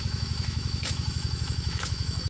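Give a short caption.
A small engine running steadily.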